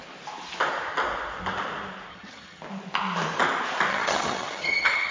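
A table tennis rally: the ball clicking sharply off the bats and the table in quick, irregular succession.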